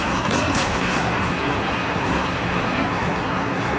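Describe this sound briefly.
Steady hum of city traffic.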